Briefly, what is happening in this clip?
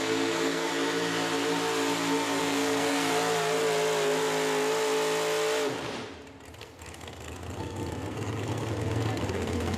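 Four-wheel-drive pulling truck engine held at high revs under load with a steady, slightly wavering pitch.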